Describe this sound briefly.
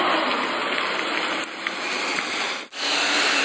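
2008 GMC Sierra 2500HD diesel pickup towing a fifth-wheel camper driving past: a steady rush of engine and road noise.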